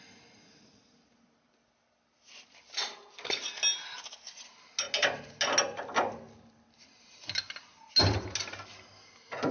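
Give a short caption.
Steel wrenches clinking and scraping against the iron fittings at an oil tank's outlet, in irregular clusters of sharp metallic knocks, as a stuck fitting is worked loose.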